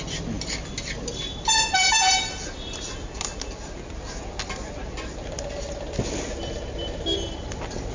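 A vehicle horn honks twice in quick succession about two seconds in, a short toot then a longer one, over a steady low street hum with scattered clicks and clatter.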